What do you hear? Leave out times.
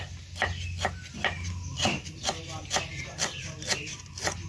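A knife chopping food on a cutting board.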